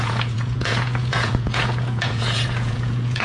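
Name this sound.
kitchen utensils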